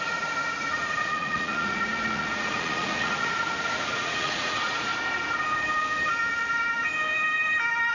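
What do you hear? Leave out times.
Fire service vehicles driving past, their engines and tyres making a steady road noise with engine pitch rising and falling as they pass.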